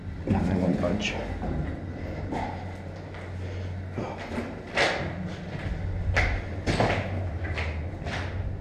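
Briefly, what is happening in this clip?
Hurried footsteps and scuffs on concrete stairs, with irregular knocks and thuds, over a low drone that comes and goes.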